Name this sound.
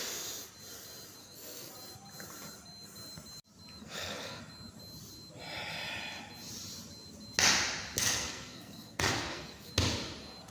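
hand slaps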